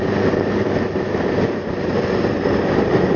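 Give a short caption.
Motorcycle engine running at a steady cruise, mixed with constant wind rush on the microphone.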